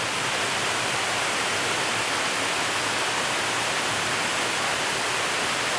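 Water spilling over a low concrete weir into the pool below: a steady, even rush with no breaks.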